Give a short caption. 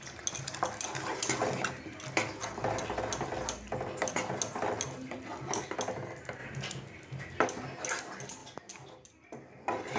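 Wooden spoon stirring thick spinach purée in a pan, with repeated light knocks and scrapes of the spoon against the pan.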